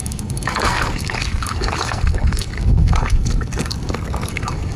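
Water splashing and sloshing at the side of a kayak as a small fish is reeled in on a spinning reel, with fast light ticking near the start and a low thump about three seconds in.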